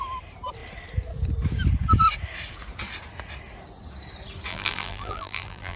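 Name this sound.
puppy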